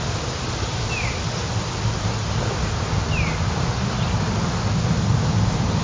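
Outdoor country ambience: a steady low rumble and hiss, with small birds giving short, thin, falling chirps every second or so and a lower falling whistle three times.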